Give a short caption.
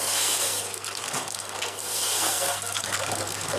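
Tea pouch packing machine running.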